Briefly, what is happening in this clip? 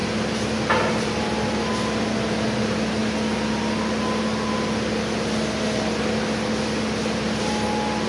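Steady mechanical room hum with a constant low tone. Over it come two sharp clicks.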